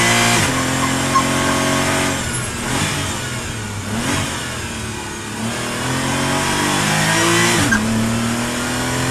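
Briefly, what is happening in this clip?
Porsche GT4 race car's naturally aspirated flat-six, heard from inside the cabin, pulling hard with its note climbing in pitch in long runs.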